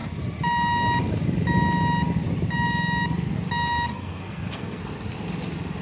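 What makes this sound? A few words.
level crossing buzzer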